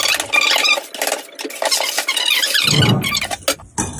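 A knife blade scraping and squeaking against the inside of a steel springform ring as it is run around a baked cake to loosen it, with scattered clicks and a dull knock of the metal pan about three seconds in.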